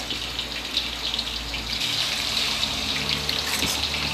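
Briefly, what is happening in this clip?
Marinated chicken frames deep-frying in hot oil in a steel wok as pieces are lowered in: a steady sizzling hiss with a few sharp crackles.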